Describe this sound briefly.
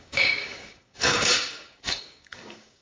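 A metal spoon and kitchen containers being handled on a countertop: about seven sharp knocks and clacks, irregularly spaced, some with a short ring.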